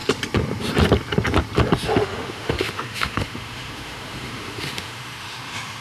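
A run of irregular knocks and clatter as a skillet is handled and set on a gas stove's burner grate, lasting about three and a half seconds. A steady rushing background follows.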